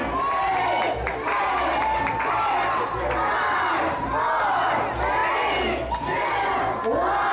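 A crowd of children shouting and cheering together, loud and continuous, in overlapping high-pitched yells that swell and dip.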